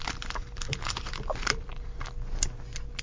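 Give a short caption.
Close-miked chewing of crunchy food.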